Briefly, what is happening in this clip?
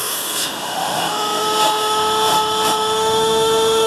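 Vacuum cleaner running steadily, its crevice nozzle sucking along car carpet and seat rails under a seat; the motor's whine rises and fades as the nozzle is moved around.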